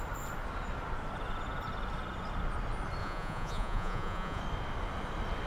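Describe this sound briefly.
Siemens Nexas electric multiple unit coming in to the platform: a low rumble with a faint, steady high whine.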